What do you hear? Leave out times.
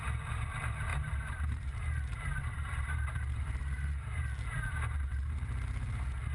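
Motorcycle engine running at low riding speed, its pitch rising and falling again and again with the throttle, over a steady deep rumble.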